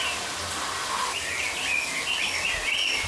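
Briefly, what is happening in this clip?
Caged songbirds chirping and twittering without a break, with a few clear, longer whistled notes lower down.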